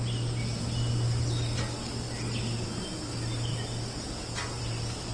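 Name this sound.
insects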